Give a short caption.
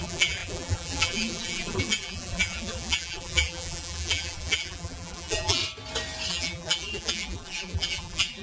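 Noodles being stir-fried in a steel wok: a long-handled metal spatula scrapes and clanks against the pan again and again, over a steady sizzle of frying.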